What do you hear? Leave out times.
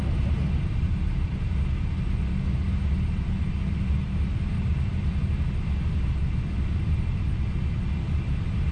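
Steady low rumble of an Airbus A320neo heard from inside the flight deck as the airliner taxis onto the runway and lines up with its engines at low power, with a faint steady high hum above it.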